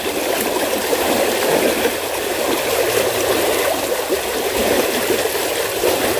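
Steady rush of a small, fast-flowing irrigation ditch, the water running and churning in its channel.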